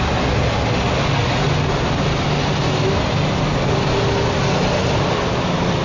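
Steady low outdoor background rumble with a faint hiss above it.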